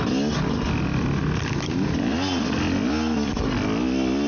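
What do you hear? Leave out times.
Fantic XE 300 two-stroke enduro motorcycle engine being ridden hard, the revs rising and falling again and again.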